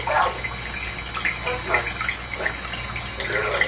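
Aquarium water trickling and dripping in irregular small plops, over a low steady hum.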